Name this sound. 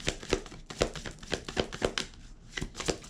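playing cards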